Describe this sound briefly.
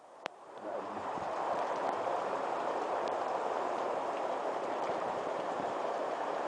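Heavy rain pouring down: a steady rush of water noise.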